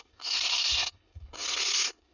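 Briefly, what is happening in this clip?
Barn owl owlets giving their hissing, snore-like food-begging calls.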